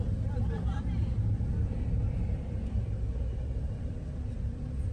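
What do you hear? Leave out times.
Steady low rumble of a car driving slowly, heard from inside the cabin: engine and tyre noise on the road.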